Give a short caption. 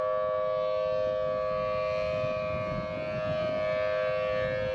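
Federal Signal Thunderbolt 1000AT outdoor warning siren sounding its steady Alert signal: a held, unwavering two-note chord from the rotating horn.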